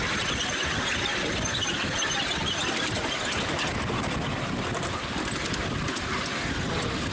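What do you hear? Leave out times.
Ride-on miniature railway train hauled by an Intercity 125 miniature locomotive, running along the track with passengers aboard: a steady, loud rolling noise of wheels on rails.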